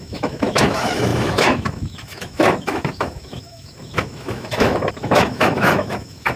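Corrugated metal roof sheeting being handled and fitted: a string of irregular knocks and clatters on the sheet metal, with a short scraping slide about half a second in.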